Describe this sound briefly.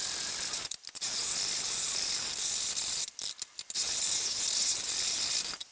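Electric hand mixer running, its wire beaters whisking egg white and sugar in a stainless steel bowl toward stiff peaks. The steady motor whir cuts out briefly several times.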